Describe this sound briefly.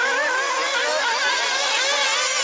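Several 1/8-scale off-road nitro RC buggies racing at once, their small two-stroke glow engines whining at high revs. The pitches keep rising and falling as the cars accelerate and brake around the track.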